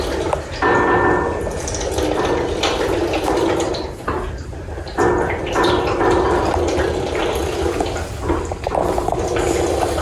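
African elephant calf sucking milk from a large plastic feeding bottle: wet sucking and gulping with milk gurgling and air bubbling back into the bottle, in two long spells with a short lull about three and a half to four and a half seconds in.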